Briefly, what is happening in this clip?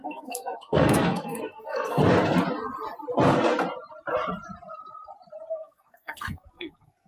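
Men talking, which the speech recogniser did not transcribe, with a few heavy metal knocks from a truck's steering knuckle being handled on its kingpin.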